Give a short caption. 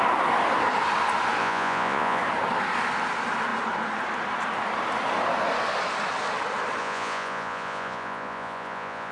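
City street traffic.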